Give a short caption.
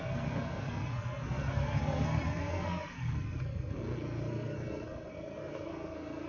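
Kawasaki KLR250's single-cylinder four-stroke engine running as the bike is ridden along a dirt trail, its pitch and loudness rising and falling with the throttle.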